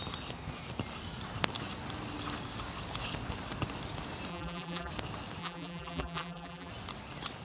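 Jogging footsteps on a rubber running track, a quick run of sharp taps about two to three a second, with knocks from the phone jostling in the runner's hand at each stride.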